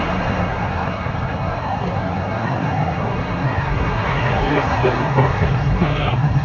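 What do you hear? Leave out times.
Road traffic passing close by: cars and trucks swelling and fading one after another.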